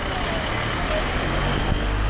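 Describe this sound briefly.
Street noise led by a motor vehicle engine running with a steady low rumble, with faint voices in the background.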